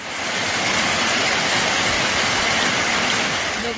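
Heavy rain pouring down on a street and parked cars, a dense, steady hiss with no letup.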